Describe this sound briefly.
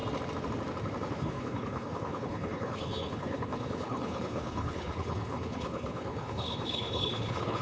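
Royal Enfield motorcycle running steadily while being ridden.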